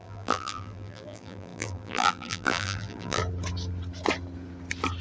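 A pickleball rally: sharp, hollow pops of paddles striking the plastic ball, with the ball bouncing on the hard court, about eight pops at an uneven pace.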